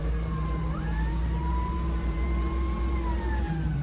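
A vehicle engine running steadily, heard from inside the cab, with a siren wailing over it in slow falling and rising sweeps.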